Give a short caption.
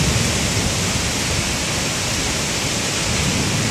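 Thunderstorm outdoors: a steady hiss of rain and wind.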